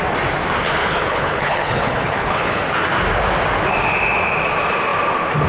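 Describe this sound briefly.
Ice hockey play in a rink: several sharp thuds and clacks of puck, sticks and boards over steady rink noise.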